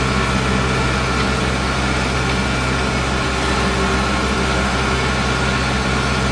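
Kubota Grand L4760 tractor's diesel engine running steadily, driving a front-mounted PTO snowblower that is throwing snow.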